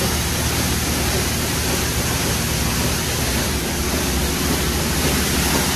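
Coleman Hanna Water Wizard touchless car wash gantry spraying high-pressure water over a car: a steady, dense hiss of spray with a low, steady hum underneath.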